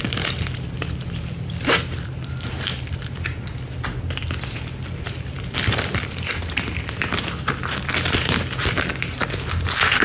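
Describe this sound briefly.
Clear plastic slime pouches crinkling and crackling as they are handled and squeezed, with irregular sharp crackles that come thicker in stretches.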